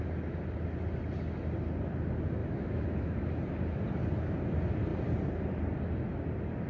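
Steady low rumble of ocean surf breaking along a beach.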